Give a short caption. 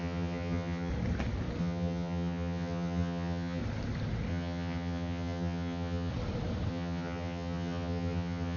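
Steady rushing ambient noise with no distinct events.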